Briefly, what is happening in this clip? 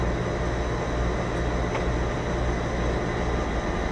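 Semi truck's diesel engine running steadily at low revs as the tractor-trailer creeps backward at walking pace.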